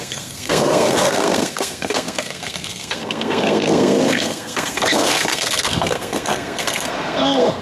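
Skateboard wheels rolling on concrete pavers, with repeated sharp clacks and knocks of the board hitting the ground during trick attempts, one of which ends in a fall.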